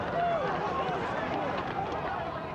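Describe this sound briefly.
Many people's voices shouting over one another, high and strained, with a steady low rumble of noise beneath, as a crowd runs from a rolling dust cloud.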